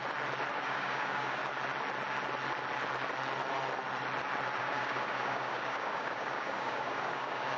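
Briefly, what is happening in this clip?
Quadcopter's four electric motors and propellers buzzing steadily in flight, heard close up from beneath the drone.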